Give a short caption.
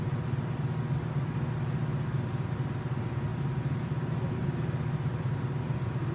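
Room tone.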